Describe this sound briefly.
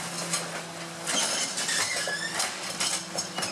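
Rear-loading garbage truck's hydraulic bin lifter tipping a plastic wheelie bin into the hopper.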